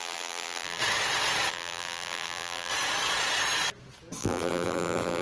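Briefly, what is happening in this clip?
Corded angle grinder running against a rusted, seized turbo-to-downpipe stud, a steady harsh noise.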